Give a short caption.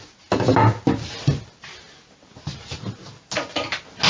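Handling noise on a wooden workbench as boards and a Bosch jigsaw are moved and set down: a few knocks and scrapes with short gaps between them.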